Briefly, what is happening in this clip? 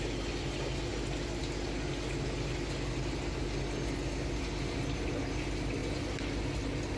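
Water running steadily as an aquarium is drained through a siphon hose, with a low steady hum underneath.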